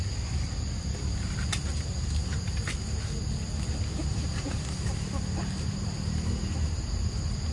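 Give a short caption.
Outdoor ambience: a steady high-pitched insect drone over a low rumble.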